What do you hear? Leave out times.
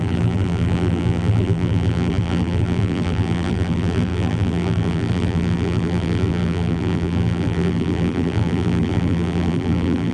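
Steady, loud drone of an aircraft's engine heard from inside the cabin, recorded on a phone while flying low over the forest. It is a low, even hum with no break or change.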